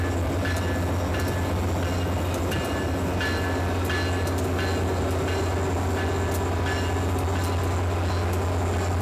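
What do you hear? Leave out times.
Grand Canyon Railway F40PH diesel locomotives rolling slowly past, their engines giving a loud, steady deep hum.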